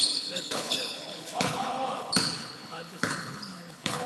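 A basketball bouncing on a hardwood gym floor four times, about a second apart, with high, brief squeaks of sneakers on the floor and players' voices echoing in the gym.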